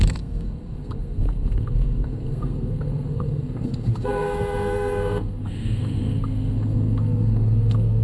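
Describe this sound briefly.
Road noise and engine hum inside a moving car.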